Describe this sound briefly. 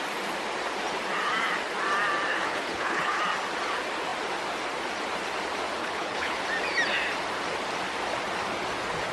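Steady, even rush of a shallow river flowing over rocks.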